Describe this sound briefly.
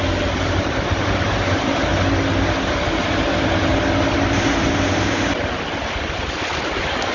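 Motorboat engine pushing an inflatable boat upriver.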